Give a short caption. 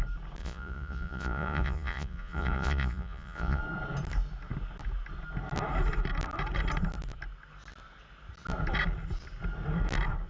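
RC crawler's electric motor whining in spurts as it drives, with frequent clicks and knocks from its wheels and chassis and a low wind rumble on the microphone.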